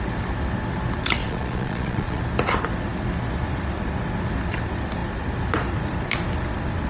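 Close-up mouth sounds of someone eating soft cheese eggs: quiet wet chewing with about five sharp little smacks or clicks spread through it.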